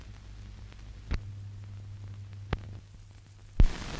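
Low hum and faint noise of a silent film transfer, with two soft clicks, then a sharp loud click near the end, after which a steady hiss sets in.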